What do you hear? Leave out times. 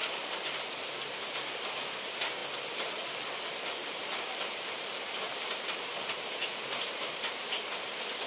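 Steady heavy rain falling on clay-tile roofs and leafy trees, with water running off the eaves and a dense patter of drops at an even level.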